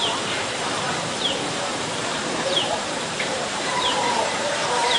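Birds calling: a short, high, falling note repeated about every second and a quarter, with fainter lower calls underneath.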